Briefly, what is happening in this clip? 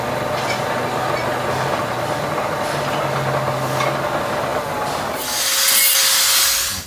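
Metal lathe running steadily, a drill bit fed from the tailstock boring out the worn, wobbly fan belt tensioner pivot of a Peugeot 206 so that a teflon bush can be fitted.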